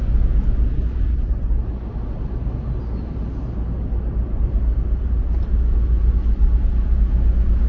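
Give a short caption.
Steady low rumble aboard a car ferry manoeuvring into port: ship's machinery and the open air of the deck.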